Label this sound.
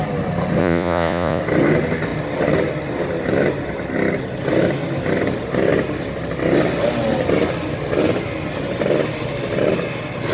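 motorcycle engine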